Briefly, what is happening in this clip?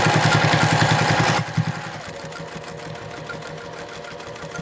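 Sewing machine stitching through bulky layers of a fabric bag: a fast run of stitches.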